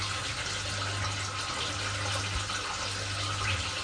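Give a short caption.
Aquarium water circulating: a steady rush of water from the tank's circulation pump.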